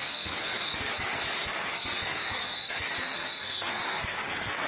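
A string of firecrackers going off in a rapid, continuous crackle of pops, with a high wavering whistle over most of it, cutting off suddenly near the end.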